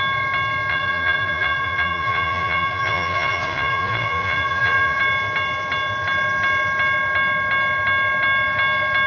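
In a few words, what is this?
crossing bell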